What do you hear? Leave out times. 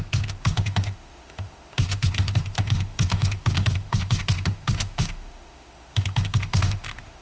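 Computer keyboard typing in three bursts of quick keystrokes, with short pauses between them.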